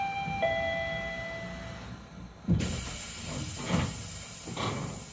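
Chiba Urban Monorail Type 0 at a station stop: a two-note falling door chime rings for about two seconds. Then a hiss of air starts, with three dull thumps as the doors close before departure.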